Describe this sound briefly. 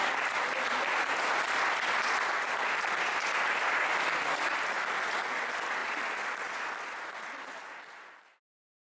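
Audience applauding.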